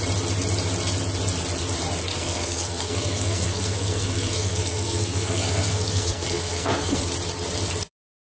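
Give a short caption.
Kofta balls shallow-frying in hot oil in a pan: a steady sizzle, with a low hum underneath.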